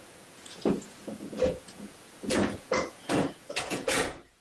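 A string of irregular knocks and clatters, about eight in all, the loudest one near the end.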